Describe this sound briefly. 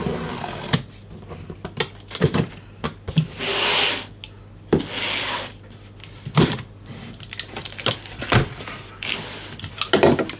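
A cardboard box being opened by hand: tape torn off and cardboard flaps rustling and scraping, with several sharp knocks and clicks as the box is handled on the table.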